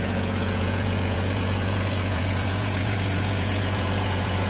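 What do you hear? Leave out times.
Boat engines running steadily, a barge's among them.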